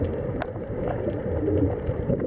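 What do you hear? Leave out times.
Underwater sound picked up by a scuba diver's camera: a steady low gurgling rumble.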